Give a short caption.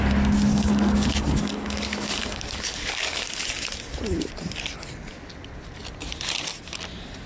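Crinkling and rustling of handled paper notes being looked through.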